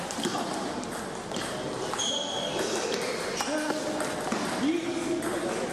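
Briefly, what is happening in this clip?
Table tennis play in a hall: sharp clicks of celluloid-type balls off bats and the table, with short high pings scattered through. Indistinct chatter runs underneath.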